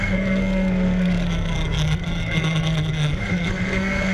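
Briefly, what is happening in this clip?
Onboard sound of a vehicle's engine running at speed around a track.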